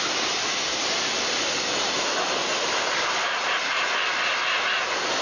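High-velocity pet grooming dryer blasting air through its hose into a long-haired dog's coat: a loud, steady rush of air.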